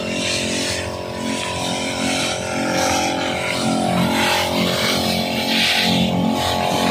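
Electric backpack sprayer's pump motor humming steadily while spraying a crop, with intermittent hissing from the spray nozzle and brushing leaves; the loudest hiss comes about five and a half seconds in.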